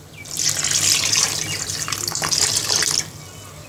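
Coconut milk poured into a hot kadai of chicken curry, a hissing, splashing pour with crackles that stops suddenly about three seconds in.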